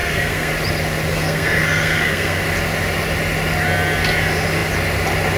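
Diesel-hydraulic shunting locomotive's engine running with a steady low hum as it creeps along hauling tank wagons. Crows caw several times, about every two seconds.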